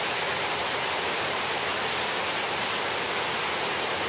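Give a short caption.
Heavy rain falling steadily: a dense, even hiss of drops on the lawn and plants.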